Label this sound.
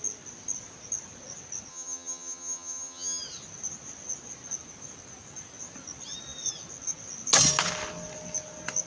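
air rifle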